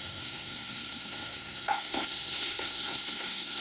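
Onions, curry leaves and mustard seeds sizzling in hot oil in a kadai, with a perforated steel spatula scraping and stirring through the pan from about two seconds in, when the sizzle grows louder.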